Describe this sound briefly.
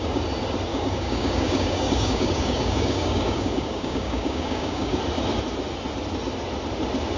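Fast-running loaded ore train: the wagons rumble and clatter over the rails.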